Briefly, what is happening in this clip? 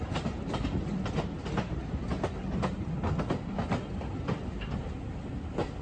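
Class 31 diesel locomotive's English Electric engine running with a steady pitched note.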